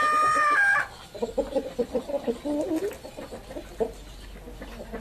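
A rooster crows once, loud and about a second and a half long, then hens cluck in short repeated calls.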